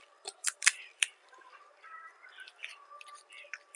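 Crisp pani puri (golgappa) shells cracking and crunching as they are broken open and chewed: a few sharp crackles in the first second or so, then softer crackling and chewing.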